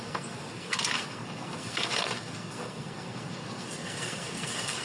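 Two brief plastic clatters about a second apart, from blister-packed pens being handled on pegboard hooks, over a steady low room hum.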